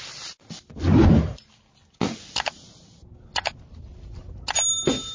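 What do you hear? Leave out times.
A string of paint- and powder-filled balloons bursting and splatting onto the ground one after another.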